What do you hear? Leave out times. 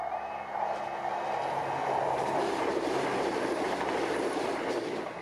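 Class 170 Turbostar diesel multiple unit passing over a level crossing.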